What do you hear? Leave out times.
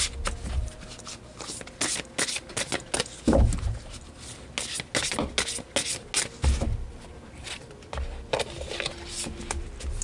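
A deck of oracle cards being shuffled by hand: an irregular run of soft riffles, slides and slaps of the cards, with a few louder snaps scattered through.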